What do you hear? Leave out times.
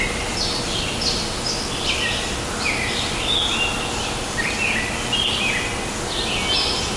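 Several birds chirping and singing in quick, short calls throughout, over a steady low hum.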